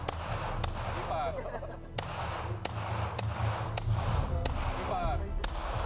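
Glock 17 9 mm pistol fired in a rapid string of about nine shots, roughly one every half second, with a longer pause after the first two.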